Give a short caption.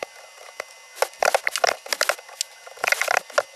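Keys clicking on a computer keyboard in irregular bursts with short pauses, as lines of code are typed.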